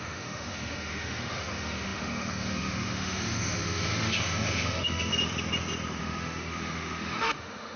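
Road traffic: a passing motor vehicle's engine and tyre noise growing louder toward the middle. Near the end the sound cuts off abruptly to a quieter hum.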